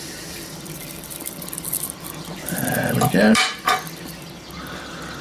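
Light metallic clinks and scrapes of a thin milled nickel silver sheet being prised off double-sided tape on a small engraving machine's bed, with one louder, brief scraping noise about three seconds in.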